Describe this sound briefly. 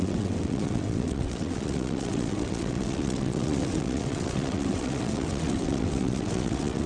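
BMW M340i Touring's 3.0-litre straight-six heard from inside the cabin, pulling away from a standstill and accelerating to about 80 km/h, with tyre hiss on the wet road and rain noise growing as speed builds.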